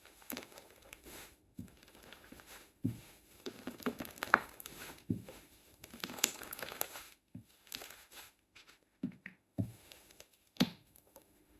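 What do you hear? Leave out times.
Hands kneading, squeezing and stretching thick slime.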